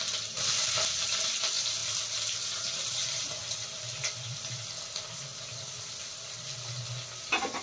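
Sliced onions sizzling in hot oil in a pressure cooker, loudest just as they go in and then easing to a lower, steady sizzle.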